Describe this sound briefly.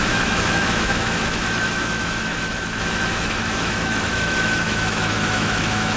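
Steady mechanical hum with a steady high-pitched whine over it, stepping abruptly louder and quieter several times.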